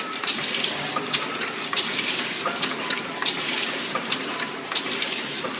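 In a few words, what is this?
cartoning machine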